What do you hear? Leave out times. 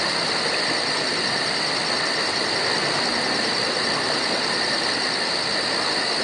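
Insect chorus, crickets trilling without pause: several steady high tones with a fast pulsing trill above them.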